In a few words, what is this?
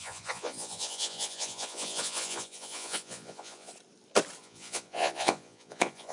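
knife cutting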